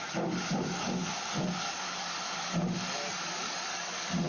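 Steam tank locomotive pulling away slowly, steam hissing steadily from its open cylinder drain cocks, with slow exhaust chuffs about once a second.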